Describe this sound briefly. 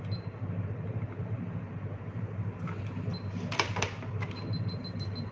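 Hioki clamp meter being tested after its dusty selector switch was cleaned: the rotary dial clicks through its positions, the meter gives short high beeps, and the test leads are handled.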